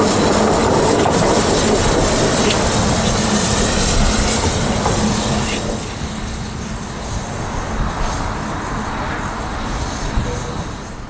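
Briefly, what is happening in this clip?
Double Fairlie steam locomotive Merddin Emrys running slowly with steam hissing and wheels clicking over the rail joints.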